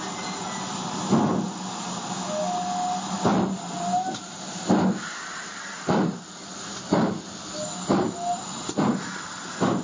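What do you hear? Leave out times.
GWR Hall class 4-6-0 steam locomotive 'Raveningham Hall' starting its train.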